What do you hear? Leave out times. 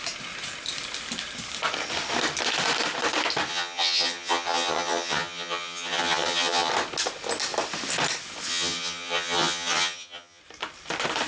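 Plastic dog treat puzzle (Nina Ottosson) clattering and knocking on a wooden floor as a dog noses and paws at its sliding pieces and pegs.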